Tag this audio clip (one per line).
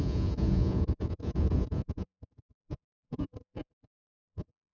doors-opening
stop-announcements
doors-closing
passengers
Tram
field-recording
Turkish-announcements